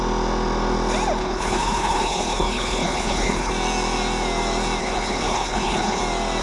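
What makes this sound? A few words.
air grinder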